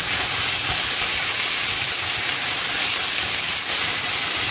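Sliced beef and onion sizzling in hot oil in a nonstick frying pan as a spatula turns them: a steady, high hiss.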